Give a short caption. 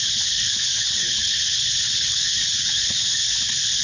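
A steady chorus of insects droning at several high pitches at once, unbroken throughout, over a faint low rumble.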